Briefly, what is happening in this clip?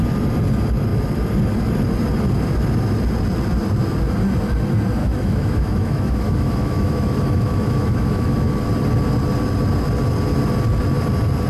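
Cabin noise inside an Airbus A220-100 rolling on the ground after landing: a steady, loud rumble of its Pratt & Whitney PW1500G geared turbofans at low thrust mixed with wheel and airflow noise, with a faint steady whine on top.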